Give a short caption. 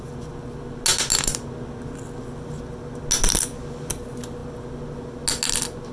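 Guitar picks dropped one at a time onto a glass tabletop.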